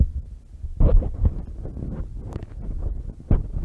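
Low thumps and rustling close to the microphone, with a louder cluster about a second in and a sharp click about three and a half seconds in: handling or movement noise rather than speech.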